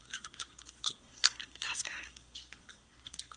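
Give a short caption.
Chewing gummy fruit snacks: irregular sticky mouth clicks and smacks as the soft candy is bitten and worked between the teeth.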